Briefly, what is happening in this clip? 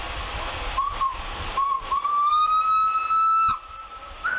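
Steady steam hiss from a Belgian steam tram locomotive standing in steam.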